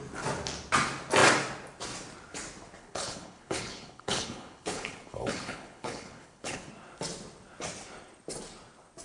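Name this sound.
footsteps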